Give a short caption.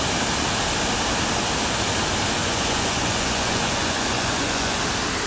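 Waterfall.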